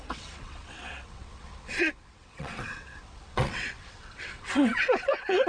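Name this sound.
laughter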